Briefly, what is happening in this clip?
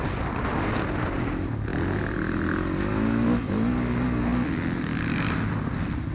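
Motocross bike engine at race pace, revving up and falling off again and again as the rider accelerates, shifts and brakes. Wind buffets the on-board microphone.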